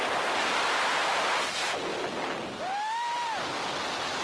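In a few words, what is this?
airplane engine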